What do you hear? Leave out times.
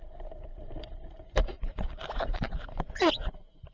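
Muffled underwater sound heard through a camera housing.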